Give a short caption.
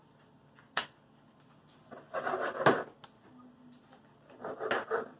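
Food-prep handling sounds: a knife cutting raw chicken on a plastic cutting board and spice jars being opened and handled. Three short bursts of scraping and rattling, with a few sharp clicks between them.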